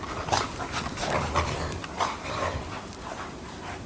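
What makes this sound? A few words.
dog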